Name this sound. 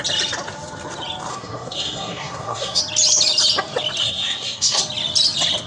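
bird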